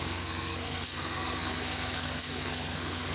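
Suzuki Cultus's swapped-in M13 1.3-litre four-cylinder engine idling steadily just after starting, with a brief click about a second in.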